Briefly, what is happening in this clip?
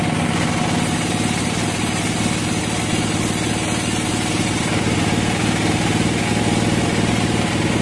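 Large log band saw running steadily while it cuts lengthwise through a softwood log, a continuous machine drone with motor hum under the sawing noise.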